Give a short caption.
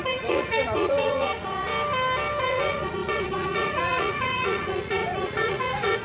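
Bus's basuri telolet horn playing a tune: short pitched notes stepping up and down, phrase after phrase.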